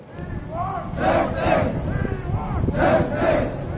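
A crowd of protesters shouting slogans in unison, a short two-part chant repeated every second and a half or so over steady crowd noise.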